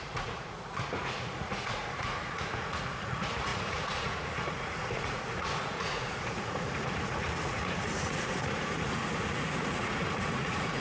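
Steam locomotive #242 'Blue Goose' and its train approaching, with a run of sharp clicks and knocks, a few a second, over a rumble that grows louder as the train draws near.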